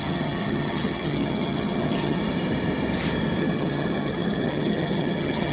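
A giant metal tray of cola-based hot pot broth at the boil, a steady low rumble, while a ladle stirs and sloshes through it with a couple of faint knocks.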